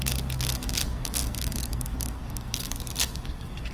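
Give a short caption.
Irregular crackling and rubbing of a vinyl sticker's clear plastic transfer film as it is pressed onto a car's rear panel and peeled back by hand, over a low steady hum.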